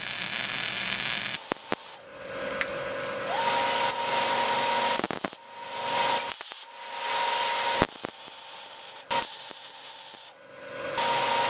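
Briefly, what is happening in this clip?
MIG welder laying short beads on a steel motorcycle frame neck.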